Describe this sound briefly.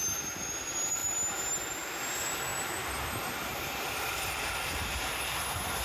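Airbus H135 rescue helicopter running up on the ground before take-off: a high turbine whine climbs steadily in pitch as the engines and rotor build speed.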